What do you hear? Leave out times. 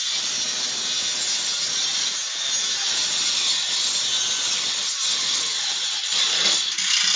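Handheld electric circular saw cutting through plywood.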